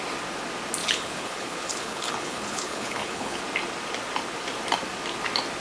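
A person chewing a bite of a sprouted quinoa-chia plant-based burger patty, with soft, irregular mouth clicks and smacks starting about a second in.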